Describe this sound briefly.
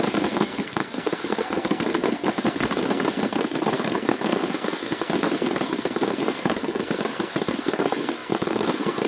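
Fireworks going off in a rapid, unbroken barrage of bangs and crackling.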